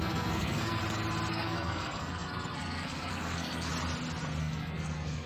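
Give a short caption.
Engines of heavy diesel machinery running steadily at a sand-mining site, a low hum under a noisy rumble.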